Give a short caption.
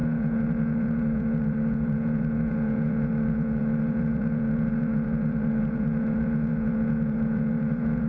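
Malibu Response LXi ski boat's inboard engine throttling up to pull a water skier out of the water.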